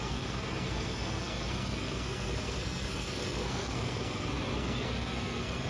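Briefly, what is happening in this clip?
Cessna 208 Caravan floatplane's turboprop engine and propeller running steadily as it taxis on the water.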